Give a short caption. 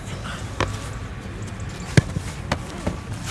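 Footballs being kicked and caught by goalkeepers' gloves during training: separate sharp thuds.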